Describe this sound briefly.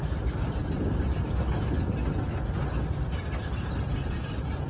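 Hokuriku Juki Kogyo narrow-gauge diesel locomotive running steadily under way, with many small clicks and rattles from the wheels and running gear on the light rails.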